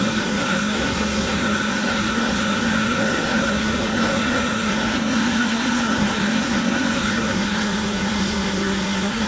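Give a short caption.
Abrasive blast cabinet in use, blasting rust off steel bayonet scabbard parts: a steady hiss of the air and grit stream over a constant machine hum.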